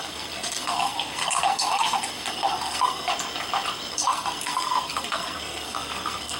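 Tea pouring from a glass teapot into a glass mug in a thin, quiet, uneven trickle, with a few light ticks.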